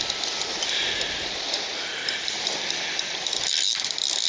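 Fishing reel being wound as a hooked fish is played in: faint rapid ticking from the reel, then a louder scraping hiss near the end.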